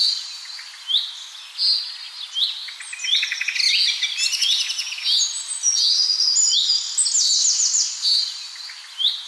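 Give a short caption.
Songbirds chirping and singing, several birds at once.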